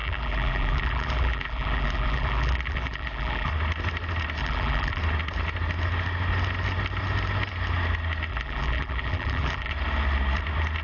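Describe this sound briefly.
Midget race car engine running hard through hot laps on a dirt track, heard from inside the open cockpit, loud and steady with small rises and falls in level.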